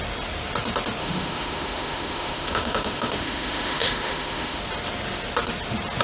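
Computer keyboard keys clicking in short quick runs: about four, then six, then two.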